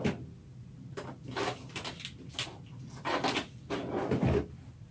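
Irregular knocks and rustles of things being moved and handled, like a drawer or cupboard being used, ending with a heavier thump about four and a half seconds in, over a faint steady low hum.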